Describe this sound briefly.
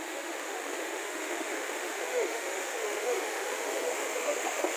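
River water rushing steadily, an even, unbroken rush of flowing water.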